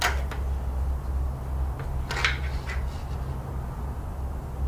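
Brief scratching and handling noises from a pen marking masking tape and a tape measure held against a fiberglass ladder rail, heard about a quarter second in and again around two and a half seconds, over a steady low hum.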